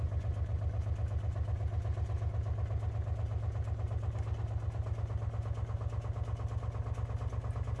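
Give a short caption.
Beko AquaTech front-loading washing machine spinning its drum, loaded with a heavy hoodie.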